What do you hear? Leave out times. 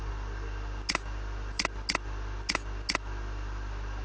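Computer mouse button clicking: about twenty sharp press-and-release clicks, a few on their own and most in two quick runs, over a steady low electrical hum.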